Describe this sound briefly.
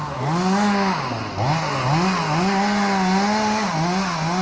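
Gasoline chainsaw cutting a felled tree trunk into rounds.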